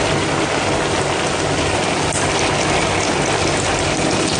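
Broth simmering in a wok: a steady bubbling hiss with fine crackle, with a few faint clicks over it.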